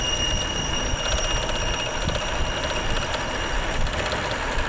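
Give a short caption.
Wind buffeting the microphone and tyre rumble from a bicycle rolling along a paved road.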